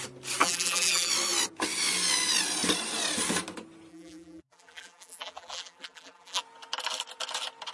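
Factory machining noise: a loud hissing cut with a wavering high whine for about three and a half seconds. After an abrupt break, a quieter steady machine hum follows, with scattered clicks.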